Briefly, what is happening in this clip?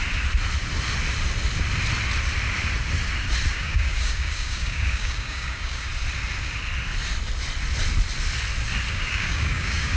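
Strong wind buffeting the action camera's microphone as a low rumble, over the steady hiss of a kiteboard planing through choppy water and throwing spray, with a few brief sharp knocks as the board hits the chop.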